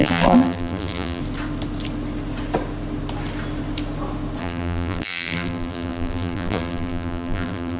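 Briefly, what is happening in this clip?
Kitchen utensil scraping and tapping against a bowl as a thick cheese mixture is scooped out and spread into a steel cake ring: scattered light clicks and knocks.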